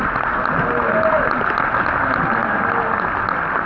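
Audience applauding, with one pair of hands clapping loudly close by at about three claps a second and a few voices calling out over it.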